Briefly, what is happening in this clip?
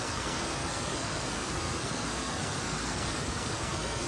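Steady rushing of a waterfall.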